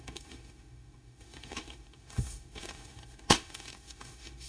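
Clear plastic shrink wrap crinkling as it is handled and pulled off a Blu-ray steelbook case, with a dull knock about two seconds in. A single sharp metallic click a little under three and a half seconds in as the steel case is opened.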